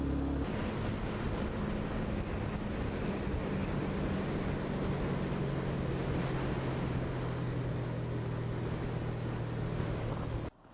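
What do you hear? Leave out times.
Motorcycle riding at speed: the Honda CBR150R's single-cylinder engine running steadily under heavy wind rush on the helmet-mounted microphone.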